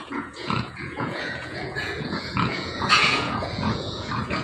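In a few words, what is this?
pig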